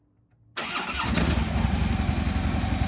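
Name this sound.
motorcycle engine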